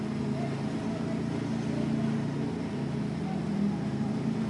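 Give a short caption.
An engine running steadily throughout, the machinery working a wet concrete pour.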